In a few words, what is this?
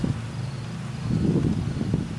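rumble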